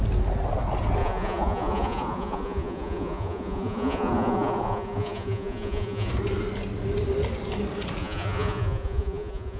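Sound of riding a bicycle through city streets: a steady low rumble of wind and road noise with mechanical ticking from the bike, a steady hum, and passing traffic swelling twice.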